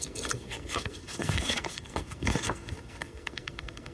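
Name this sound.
banknotes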